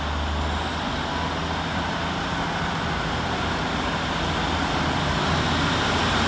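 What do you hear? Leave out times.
Transport for Wales Class 150 Sprinter diesel multiple unit pulling out under power.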